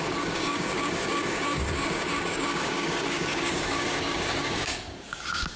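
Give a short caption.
Carousel slide projector's cooling fan running steadily with a hum.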